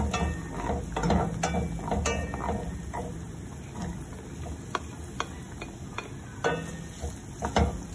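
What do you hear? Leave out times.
Wooden spoon stirring and scraping in a stainless steel frying pan, with garlic sizzling in hot oil.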